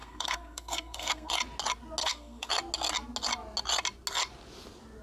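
A metal spoon clinking and scraping against a small clay bowl as finely chopped onion is knocked out of it: a quick run of sharp clicks, about four a second, that stops near the end.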